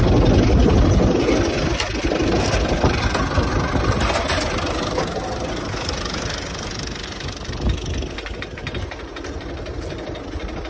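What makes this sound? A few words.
tractor engine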